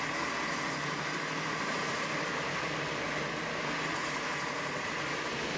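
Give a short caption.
Mercedes-Benz O405 city bus engine running, heard from inside the passenger cabin, with its W3E three-speed automatic gearbox very quiet.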